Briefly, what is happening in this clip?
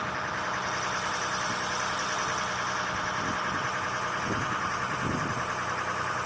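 Boat engine running with a steady drone, under the rush of water churning along the hull, with a few brief swells of splashing.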